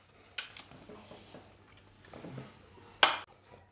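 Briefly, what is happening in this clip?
Metal forks clinking and scraping on plates during a meal, scattered sharp clinks with quiet chewing between them, over a faint steady low hum.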